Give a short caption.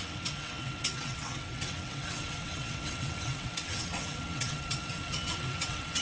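Flat metal spatula scraping and clinking against an aluminium kadai while stirring a spice paste frying in oil, in irregular sharp knocks, over a steady low hum.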